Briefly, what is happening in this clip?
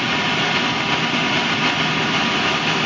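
Cabin noise inside a Yak-42D airliner climbing after takeoff: the steady roar of its three tail-mounted Lotarev D-36 turbofans, with several steady whining tones on top.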